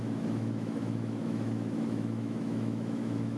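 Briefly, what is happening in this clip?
Marine engine running steadily under way at speed, with water and hull noise over it.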